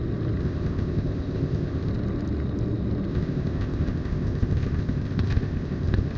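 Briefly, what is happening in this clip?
Wind buffeting the microphone of a camera on a mountain bike rolling down a gravel forest road, under tyre noise on the gravel.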